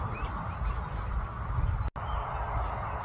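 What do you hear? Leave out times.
Birds chirping.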